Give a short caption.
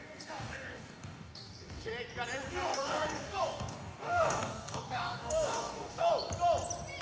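A basketball being dribbled on a hardwood gym floor during a youth game.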